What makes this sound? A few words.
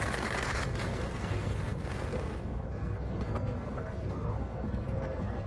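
voices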